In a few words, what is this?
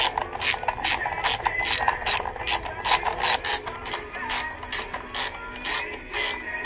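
ratchet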